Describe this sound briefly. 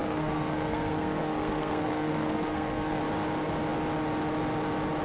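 Electric motor and propeller of an S800 flying-wing RC plane running at steady cruise, a loud, constant whine with the rush of wind through the onboard camera's microphone.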